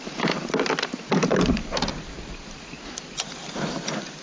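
Knocks and bumps of gear being handled on a kayak: a cluster of hollow thumps in the first two seconds, the loudest about a second and a quarter in, then a single sharp click a little later.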